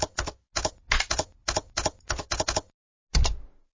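Keys typed briskly on a computer keyboard: about ten quick clicky keystrokes, each a double click. About three seconds in comes one heavier keystroke with a low thud.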